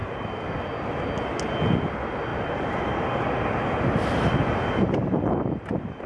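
Boeing 737-800 jet noise: a steady rushing sound with a thin high whine. The rushing swells toward the middle and drops away about five seconds in.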